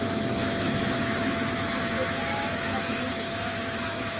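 Electric balloon pump running steadily as it inflates a latex balloon, a constant motor whine over a steady rush of air.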